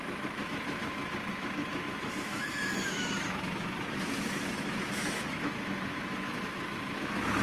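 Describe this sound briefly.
Farm tractor's diesel engine ticking over quietly.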